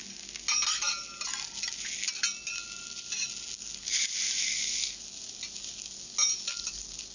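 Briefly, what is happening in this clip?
Ayu (sweetfish) sizzling in oil on a steel teppanyaki griddle.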